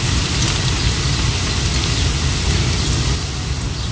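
Ginger frying in hot cooking oil in a pan, a steady sizzle that eases slightly near the end.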